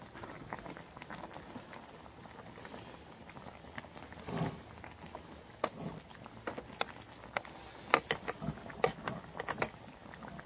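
Beef ribs braising in red wine in a mess tin on a camping gas stove, simmering faintly with small pops and ticks, which come more often in the second half.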